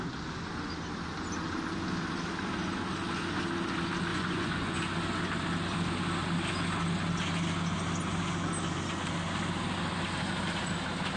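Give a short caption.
Komatsu D85E-SS crawler bulldozer's diesel engine running steadily under load while the dozer travels and pushes loose rock and soil with its blade, with track and material noise over the engine drone.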